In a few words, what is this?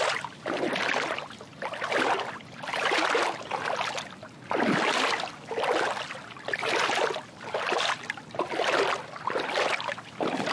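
water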